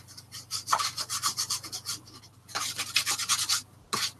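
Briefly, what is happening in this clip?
Sandpaper rubbed by hand over a small cork fishing float, in quick back-and-forth strokes that come in runs.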